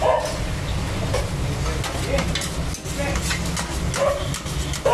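Busy shawarma stall: metal utensils clinking and scraping on a griddle in short, irregular clicks, with scattered crowd chatter over a steady low rumble.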